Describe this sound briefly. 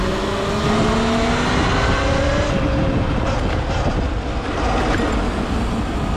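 Riding an electric dirt bike: heavy wind rumble on the microphone.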